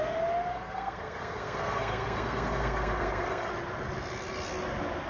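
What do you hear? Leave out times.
Convoy of heavy vehicles (a fire engine, an articulated lorry and a van) driving past on the road.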